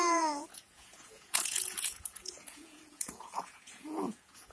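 Baby cooing: a drawn-out vocal sound that bends in pitch at the start and a short coo falling in pitch near the end. Between them come brief rustling and crinkling noises, around one and a half seconds in and again past three seconds.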